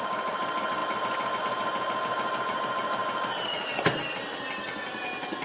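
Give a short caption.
48V 500W e-bike hub motor in a 700C wheel, spinning unloaded under throttle with a steady electric whine.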